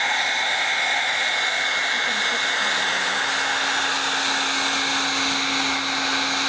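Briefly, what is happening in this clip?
Heat gun on a low setting blowing steadily, an even airy rush with a constant hum and a high whine, as hot air is passed over freshly poured lip balm tops to smooth and glaze them.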